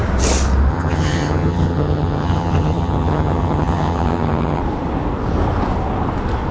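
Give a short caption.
Steady rush of wind over the microphone of a moving bicycle, mixed with city road traffic.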